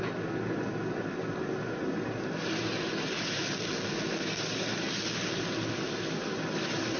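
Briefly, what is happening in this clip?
Meat pieces sizzling in hot oil in a steel wok as they are sautéed, with a spatula now and then scraping against the pan.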